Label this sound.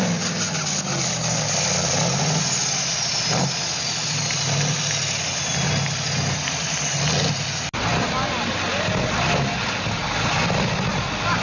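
truck engine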